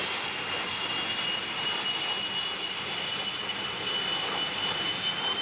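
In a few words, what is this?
jet engine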